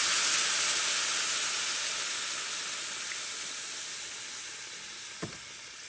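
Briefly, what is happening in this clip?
Hot pan of browned lamb shanks, vegetables and browned flour sizzling and hissing as cold chicken broth is poured in from a carton, deglazing the pan. The sizzle fades steadily as the liquid cools the pan.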